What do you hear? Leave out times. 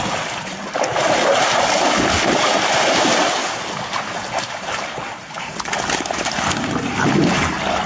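Several dogs splashing and wrestling through shallow water, the water sloshing and splattering, louder in stretches.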